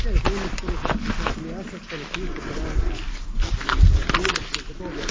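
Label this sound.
pistol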